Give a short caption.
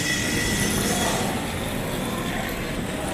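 Steady rumbling din of a busy airport kerbside pickup area, traffic and crowd noise together, with a faint steady high whine running through it.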